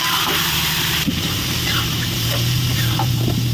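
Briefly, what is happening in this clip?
Anchovies, eggplant and tomato frying in a wok, sizzling while a metal spatula stirs and scrapes against the pan.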